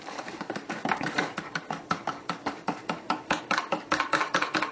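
A single-serve Keto Chow powder packet being shaken and squeezed upside down over a glass jar to empty it: a rapid run of crisp crinkling taps, about four to six a second, quickening toward the end.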